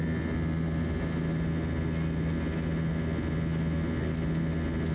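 Steady drone of an Airbus A321 airliner heard inside the cabin: jet engine and airflow noise with a constant low hum.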